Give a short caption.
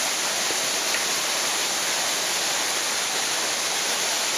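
Waterfall pouring onto rocks: a steady rush of falling water.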